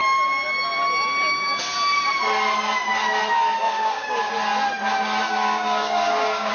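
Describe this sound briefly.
Fire truck siren wailing.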